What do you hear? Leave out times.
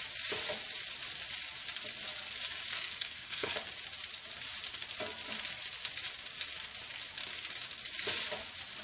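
Fried rice sizzling in a nonstick pan over a gas flame while a spatula stirs and turns it. There is a steady hiss, with irregular scrapes and taps of the spatula against the pan.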